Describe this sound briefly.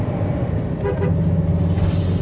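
Road and engine noise heard from inside a moving vehicle's cab.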